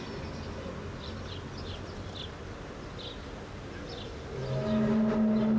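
Eerie audio recording of the kind passed around as the 'hum of the Earth' from the Kola Superdeep Borehole: a hissing background dotted with short high chirps, then about three-quarters of the way through a low, steady drone of several stacked pitches swells in and grows loud.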